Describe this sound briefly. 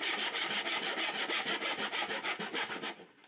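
Hand saw cutting relief kerfs across the waste of a dado in a wooden board, in quick back-and-forth strokes.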